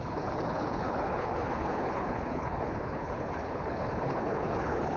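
Small sea waves washing over shore rocks, a steady rushing wash, with wind on the microphone.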